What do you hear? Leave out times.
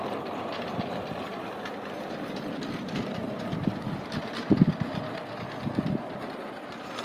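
G-scale battery-powered Salem model diesel locomotive running along garden railway track, pulling a kit-built LGB breakdown crane train, its small electric motor and gears running with wheels clicking over the rails.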